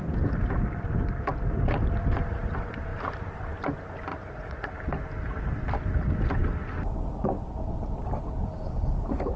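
Sounds aboard a bass fishing boat: scattered clicks and knocks over a low rumble of wind and water, with a faint steady hum that stops about seven seconds in.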